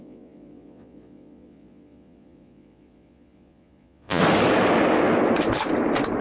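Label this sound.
gunshot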